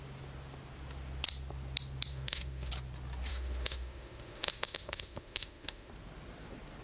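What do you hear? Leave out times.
Steel handcuff jaw (Szco Supplies Scorpion 220041-SL) swung through its single-lock ratchet, giving sharp metallic clicks.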